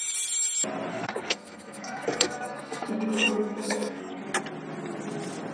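Small electric power tool motor running steadily, with scattered sharp clicks and knocks of metal parts being handled. A high scrubbing hiss, like a wire-wheel brush on metal, cuts off about a second in.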